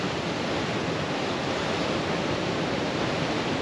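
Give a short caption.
Sea waves breaking on rocks and washing across a rock pool.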